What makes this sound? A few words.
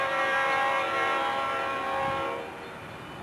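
train horn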